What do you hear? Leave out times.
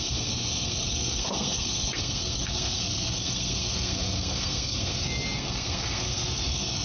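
Outdoor field ambience: a steady high insect drone, like crickets, over a low rumble.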